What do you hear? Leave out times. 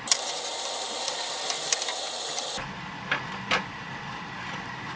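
Scattered clicks, taps and rustles of objects handled on a desk: a paper coffee drip-bag packet and a ceramic mug being set up, over a steady background hum.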